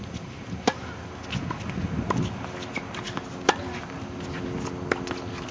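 Tennis balls being struck by rackets and bouncing on a hard court during a doubles rally: a string of sharp, irregularly spaced pops, two of them louder than the rest.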